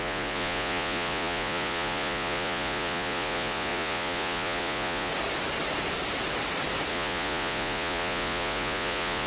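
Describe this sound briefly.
Heavy tropical downpour falling steadily: a dense, even hiss of rain that does not let up.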